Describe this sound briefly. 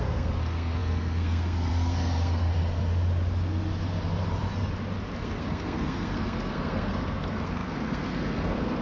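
Ride noise from a bicycle in city traffic, dominated by a steady low rumble, with passing vehicles.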